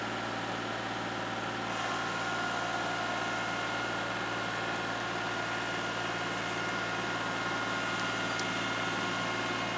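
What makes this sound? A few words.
tractor engine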